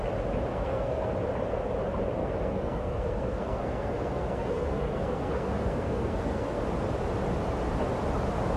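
Steady wind rushing over the microphone, with a low rumble.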